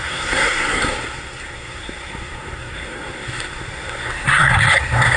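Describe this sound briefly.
Snowboard sliding and scraping over the snow in a steady hiss that swells and fades with each turn.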